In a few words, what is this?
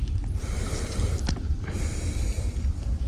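breathing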